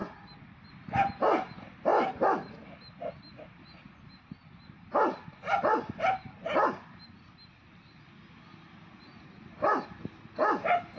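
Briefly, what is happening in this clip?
Rottweiler barking repeatedly in quick runs of several barks, with short pauses between the runs.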